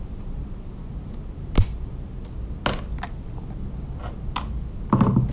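Side cutters snapping through a USB flash drive's casing with one sharp crack about two seconds in, followed by a few lighter clicks and a duller knock as the cut pieces and the tool are handled.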